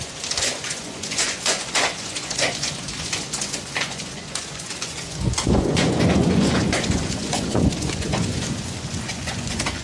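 Small hailstones and heavy rain pelting the ground, with many sharp, irregular clicks of stones striking close by. A low rumble comes in about halfway through and lasts a few seconds.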